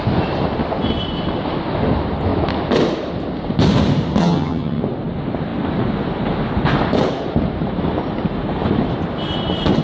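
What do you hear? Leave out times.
Many fireworks and firecrackers going off: a continual rumble and crackle of distant bursts.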